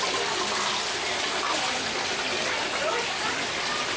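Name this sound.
fountain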